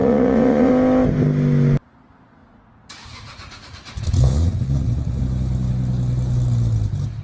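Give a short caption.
Volkswagen Golf Mk4 2.3-litre VR5 20-valve five-cylinder engine on a drive. Its pitch climbs and falls as the car speeds up and slows, stepping down sharply at several gear changes.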